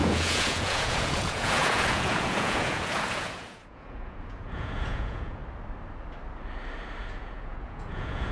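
Sea waves rushing and surging, a loud rushing noise that dies away about three and a half seconds in. A fainter hiss follows, with soft swells about every second and a half.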